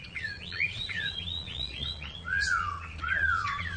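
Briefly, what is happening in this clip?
Caged tailorbird (cinenen merah) singing vigorously.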